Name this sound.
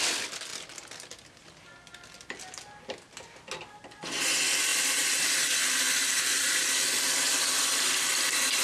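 faucet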